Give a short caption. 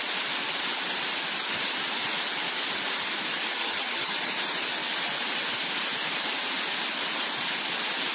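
Waterfall pouring into a rocky pool: a steady, unbroken rush of falling water with a bright hiss.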